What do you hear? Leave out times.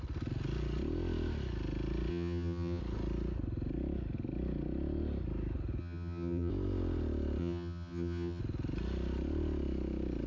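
2009 KTM 530 EXC's single-cylinder four-stroke engine under way on a dirt trail, its revs rising and falling continuously with the throttle, with scattered clattering from the bike.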